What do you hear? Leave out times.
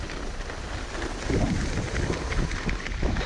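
Wind buffeting an action camera's microphone during a downhill ski run, a steady low rumble, with skis hissing and scraping over packed snow.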